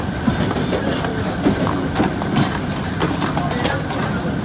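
Long metal spatula scraping and clanking against a steel karahi wok as a curry is stirred, a few sharp clanks standing out, over the steady rush of open gas-burner flames.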